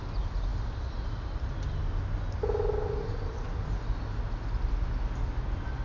all the mornings of the ... - apr 3 2013 wed